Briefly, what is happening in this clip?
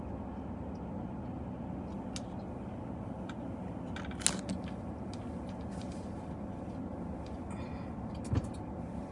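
A car engine idles steadily with a low hum, heard from inside the parked car.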